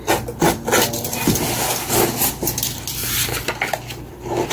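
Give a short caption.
Packing tape on a cardboard box being slit and scraped open, in short scratchy cuts and taps against the cardboard, with light paper rustling.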